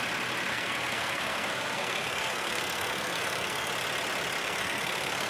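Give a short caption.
Cat C13 diesel engine of a Freightliner M2 truck idling steadily.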